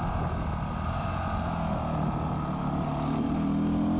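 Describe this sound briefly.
Dirt bike engine running under throttle.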